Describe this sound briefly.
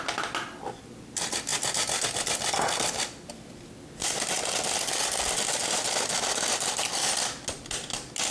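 Metal hand-operated flour sifter being worked over a bowl: a rasping, rapidly clicking rattle as the flour is pushed through the mesh.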